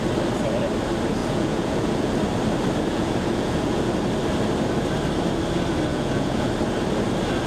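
Cabin noise of a Cessna 172 in flight, heard from inside the cockpit: the piston engine, propeller and rushing air make one steady, even drone.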